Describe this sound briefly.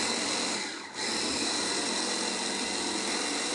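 Hand blender driving a mini-chopper bowl, puréeing a wet herb-and-garlic marinade.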